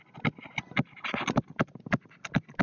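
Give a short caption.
Stylus tapping and scraping on a tablet screen during handwriting.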